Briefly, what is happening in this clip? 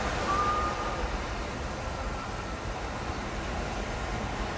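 Steady road and tyre noise with engine hum inside a car cabin cruising at highway speed.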